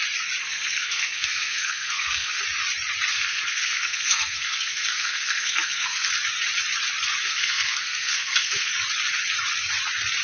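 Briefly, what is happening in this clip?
Steady rain falling: an even hiss with many fine taps of drops.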